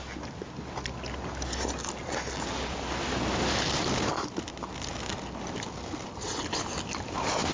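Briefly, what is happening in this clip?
People eating a meal of soup, rice and side dishes: slurping soup from spoons and bowls, chewing, and chopsticks and spoons clicking against ceramic bowls.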